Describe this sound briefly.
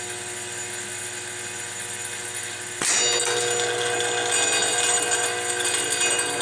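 An uncovered 300GB Seagate hard drive spinning with a steady whine.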